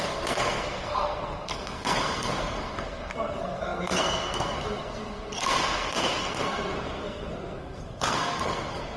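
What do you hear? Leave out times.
Badminton rackets striking a shuttlecock in doubles rallies.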